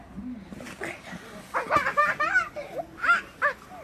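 A young child's high-pitched wordless voice: a string of short rising and falling calls in the second half.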